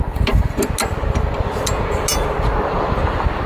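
A few sharp metal clanks and clicks, irregularly spaced, as the folding crank handle of a bumper-mounted hose roller is swung out and set in place, over a steady low rumble.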